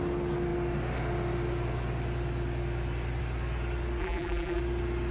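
John Deere S660 combine running at full throttle with its separator engaged: a steady drone with one steady tone held over it.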